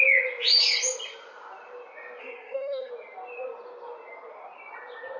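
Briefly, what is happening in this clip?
Common blackbird singing.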